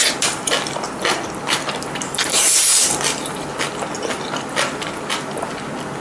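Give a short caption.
A person eating jjajangmyeon (noodles in black bean sauce) close to the microphone: wet chewing and mouth clicks.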